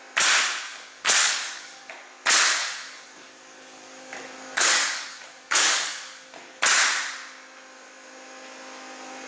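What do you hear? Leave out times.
A MAX HN120 500 PSI high-pressure pneumatic concrete pinner firing pins through plywood subflooring into concrete.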